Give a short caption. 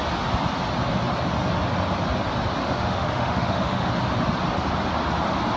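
Steady vehicle noise: a low engine hum under constant rushing noise, with no marked change.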